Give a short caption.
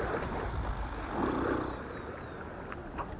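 Wind noise on the microphone with small waves washing at the water's edge, swelling louder a few times.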